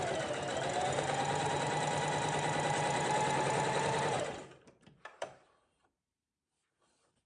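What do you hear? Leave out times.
Domestic sewing machine stitching with a twin needle.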